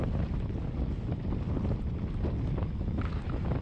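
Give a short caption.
Heavy wind buffeting on a GoPro's microphone as a mountain bike rolls down a stony track, under tyres rumbling over gravel and small rattles and knocks from the bike.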